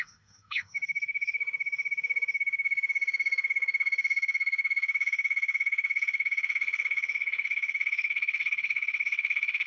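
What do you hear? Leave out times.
Bush quail call played back from a phone as a hunting lure: about seven short sharp notes in quick succession.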